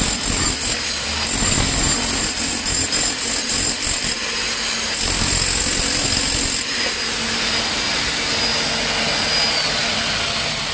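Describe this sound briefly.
Handheld electric demolition hammer with a long chisel bit hammering continuously against a concrete wall, chipping off the surface.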